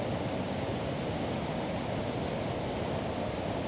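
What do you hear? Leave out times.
Waterfall: a loud, steady rush of falling water, deep and even, with no change throughout.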